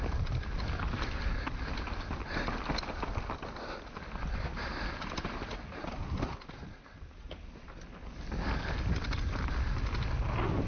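Wind buffeting a helmet-mounted camera's microphone over the rattle and tyre noise of a downhill mountain bike ridden fast on a dirt trail, with many small knocks and clicks from the bike. The noise drops for about two seconds just past the middle, then picks up again.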